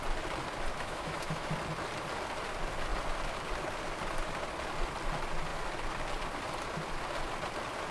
Soundscapes > Nature
Rain falling onto concrete and plastic covers
Rain falling onto concrete and plastic garden furniture covers. Initially heavy, easing off for a bit then coming back for a second heavy burst, tailing off to a alight drizzle with louder drips and splashes. Recorded with Tascam DR-40X.